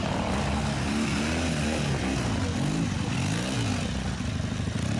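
Classic trials motorcycle's engine being ridden through a steep, rough section, its pitch rising and falling several times as the throttle is opened and eased, most of all in the middle.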